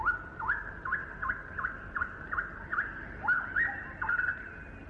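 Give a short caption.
Common shama (white-rumped shama) singing.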